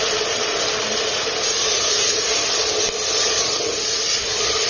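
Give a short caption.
Chopped tomatoes sizzling in hot oil and ghee in a steel pressure cooker, stirred with a silicone spatula.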